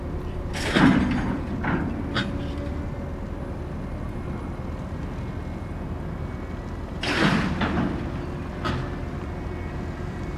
herne-wanne - schrottverladung am rhein-herne-kanal